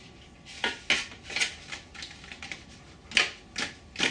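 Cast polyurethane foam model-aircraft wings being handled and flexed, giving a series of short, scratchy creaks and rubs, about seven in all.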